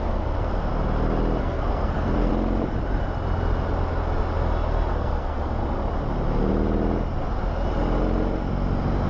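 BMW R18 First Edition's 1802 cc boxer twin running over a steady low rumble, its revs rising briefly about four times as the bike pulls away in stop-and-go traffic.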